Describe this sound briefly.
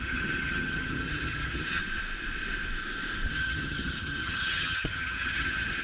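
Wind buffeting the microphone of a cased action camera and water rushing under a wakeboard as the rider is towed by the cable.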